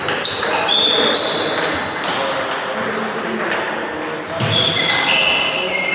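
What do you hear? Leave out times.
Table tennis balls being hit and bouncing on the tables in rallies at several tables, many sharp clicks echoing in a large hall, with short high shoe squeaks on the sports floor and voices in the background.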